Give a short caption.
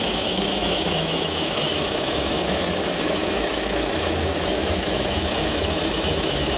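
Scale RC model IFA truck running as it crawls up a dirt slope: a steady engine drone that does not let up.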